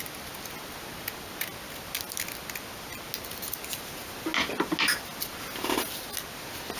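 Scissors snipping through a small piece of paper, a series of short, sharp cuts with quiet gaps between them. A couple of louder clicks come about four and a half seconds in.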